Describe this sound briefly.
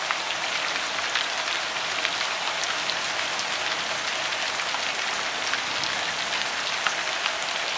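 Steady rain falling on leaves: an even hiss made up of countless drops, with many small, sharp individual drop hits scattered through it.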